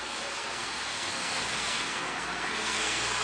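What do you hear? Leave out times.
A cloth pad rubbing carnauba wax into a wooden board.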